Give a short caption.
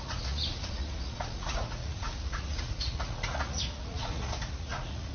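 Sparrows chirping in short, irregular notes, over a steady low hum.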